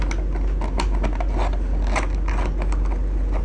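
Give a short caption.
Irregular small clicks and taps of plastic parts being handled and pressed into place on the underside of a ThinkPad X61 laptop, over a low steady hum.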